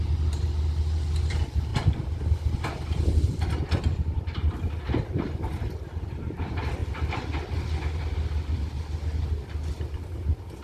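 A heavy diesel engine running steadily at a low rumble, with scattered knocks and clanks throughout.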